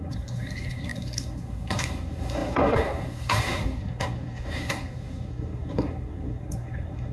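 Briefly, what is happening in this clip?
Steady low hum with scattered clicks and knocks of spice containers being handled.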